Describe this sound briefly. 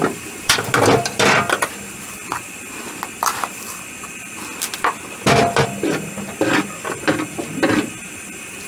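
Metal spoon clinking and scraping against a steel pot of boiling water as salt, bay leaves and black peppercorns are tipped in and stirred, over a steady hiss.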